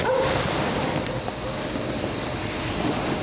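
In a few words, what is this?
dog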